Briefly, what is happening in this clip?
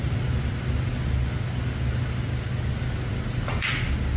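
A steady low hum throughout.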